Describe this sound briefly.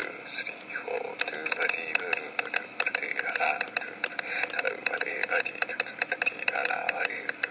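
Playback of a recorded tapping trial on a handheld voice recorder.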